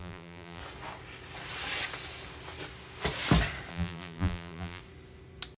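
Sneakers being put on: soft thumps of feet and shoes on a doormat with clothing rustling, the loudest thump about three seconds in. The sound cuts off abruptly near the end.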